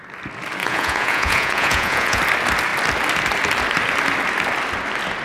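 Audience applauding: many hands clapping, building up about half a second in, holding steady, and fading out near the end.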